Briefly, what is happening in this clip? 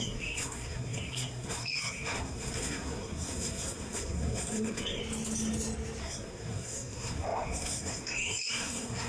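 Caged pet birds fluttering their wings in their cages, one of them a little scared, with short high chirps now and then and a steady low hum underneath.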